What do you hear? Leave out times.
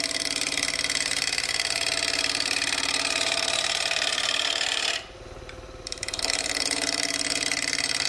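A parting tool cuts into a spinning ash blank on a wood lathe, removing material to form a tenon. A steady rasping hiss of the cut rides over the lathe's motor hum.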